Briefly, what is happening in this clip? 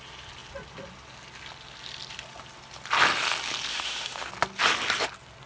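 A car tyre rolling over and crushing objects in several separate bouts: liquid-filled balloons, plastic bottle caps among water beads, and juice cartons. There are sharp cracks and pops.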